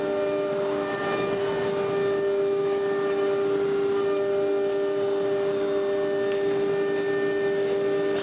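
CNC router's high-speed spindle motor running with a steady high whine and fainter overtones above it. A short high hiss comes near the end.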